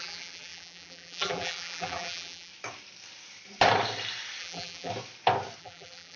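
Fish head frying in hot oil in a pan, sizzling, while a utensil scrapes and turns it. Sharp knocks of the utensil on the pan, the loudest just past halfway.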